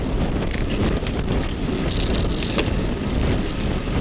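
Wind buffeting the microphone of a bike-mounted action camera at riding speed, a loud steady rumble with road noise and a few short clicks and rattles.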